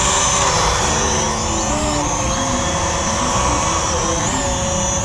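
Small quadcopter drone (Nabhyaan 1080 foldable) hovering in place, its motors and propellers giving a steady buzzing whine whose pitch wavers slightly as the optical-flow position hold keeps it in one spot.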